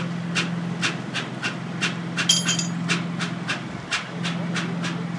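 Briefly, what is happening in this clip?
Heavy military machinery running during the unloading of an M1A1 Abrams tank from an M1070 transporter trailer.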